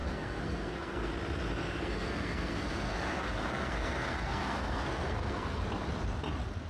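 Street traffic noise: a Siemens ULF low-floor tram moving away round a curve while a car passes close by, the noise swelling in the middle and dying down near the end, with one short knock just before it fades.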